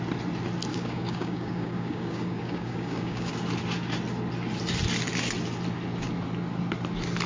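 Foil-lined snack bag crinkling as a kitten rummages and eats inside it, with faint crunching clicks; a louder crinkle about four and a half seconds in and more rustling near the end as a hand takes hold of the bag. A faint steady low hum runs underneath.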